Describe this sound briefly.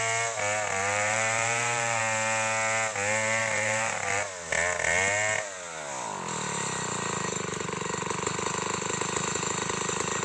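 Two-stroke chainsaw cutting into a tree trunk, its engine pitch dipping and recovering as the chain loads up in the wood.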